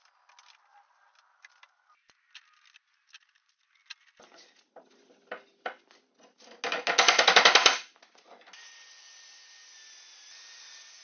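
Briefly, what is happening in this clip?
Woodshop work sounds in quick cuts.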